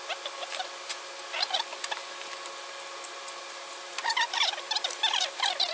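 Tailor's chalk marking the wool cloth of a suit jacket along a wooden yardstick, in clusters of short quick strokes about one and a half seconds in and again from about four seconds, over a steady low hum. A sharp knock comes right at the end.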